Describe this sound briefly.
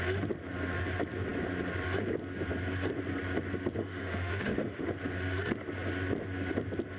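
Racing outboard motor running flat out on a small race boat, with water and spray rushing past the hull. Frequent short knocks break through as the hull slaps over the waves.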